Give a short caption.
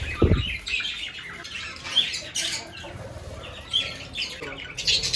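A flock of budgerigars chattering, a dense run of short chirps and squawks from many birds at once.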